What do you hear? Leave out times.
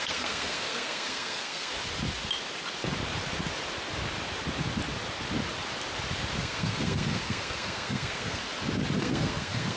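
Minced lamb frying in a large metal pan with a steady sizzling hiss.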